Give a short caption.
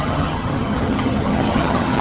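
Wind and road rumble from riding a bicycle, mixed with passing car traffic.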